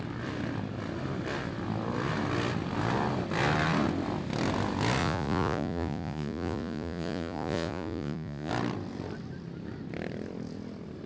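Off-road motorcycle engines running and revving, loudest about three to five seconds in.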